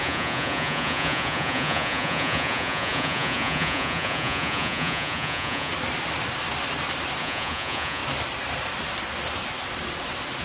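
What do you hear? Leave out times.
H0-scale model ICE trains running on the layout: a steady rushing hiss of wheels and motors on the track.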